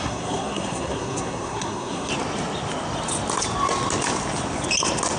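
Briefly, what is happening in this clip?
Tennis balls struck by rackets and bouncing on a hard court during a warm-up rally.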